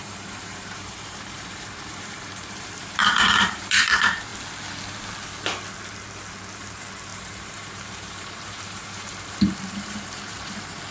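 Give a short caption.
Rice in sugar syrup sizzling faintly in a non-stick pan on the stove, a low steady hiss. A few short sharp taps of a spoon and plastic cup against the pan break it.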